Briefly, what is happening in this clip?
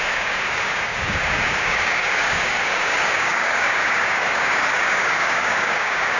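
Heavy tropical rain pouring down, a steady loud hiss of rain on the street and roofs.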